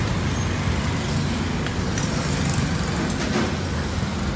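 Steady low rumble of road traffic going by, with a few light clicks as chopsticks are picked up from the table holder.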